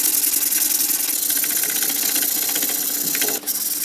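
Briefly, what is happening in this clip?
Metal parts of a vintage Anchor hand plane being handled and fitted.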